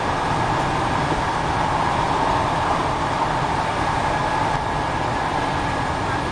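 Passenger train running along the line, heard from inside the carriage: a steady, even running noise of wheels and engine with a faint high tone held throughout.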